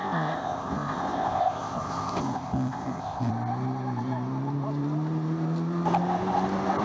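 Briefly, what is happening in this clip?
Classic Lada rally car's four-cylinder engine revved hard, its pitch climbing and dropping again and again through gear changes as it accelerates and slides through corners, with tyres skidding on the asphalt.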